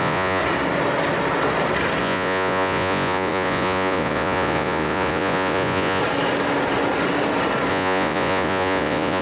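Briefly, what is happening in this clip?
A tractor-mounted twin-head forestry flail mower running, its spinning flail heads chopping through brush and young shrubs with a dense, steady splintering noise over the tractor's engine.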